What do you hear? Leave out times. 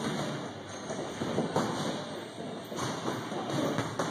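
Heavy battle ropes slapping against a gym mat, and later punches and kicks landing on handheld kick shields: a run of irregular sharp thuds, over background voices.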